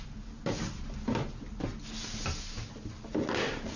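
Hands handling a cardboard album box set and its contents: a series of soft knocks and taps with light rustling, the sharpest two knocks close together near the end.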